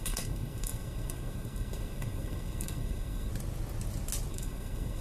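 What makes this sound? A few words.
fire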